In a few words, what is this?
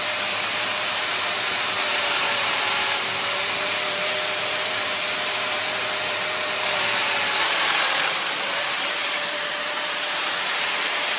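domino joiner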